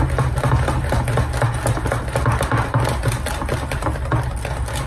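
Wire whisk beating a thin rice-flour batter in a glass bowl: quick, uneven clicking and tapping of the wires against the glass, a few sharper clicks near the middle.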